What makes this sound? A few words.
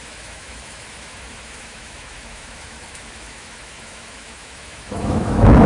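thunder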